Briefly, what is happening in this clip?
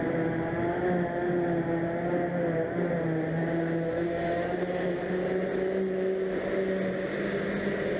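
Claas Jaguar 880 forage harvester running at working speed as it cuts and blows grass silage: a loud, steady machine drone, with a tractor running alongside.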